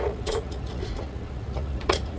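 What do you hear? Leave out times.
Scattered light clicks and taps of a soldering iron and pliers being handled and set down on a workbench.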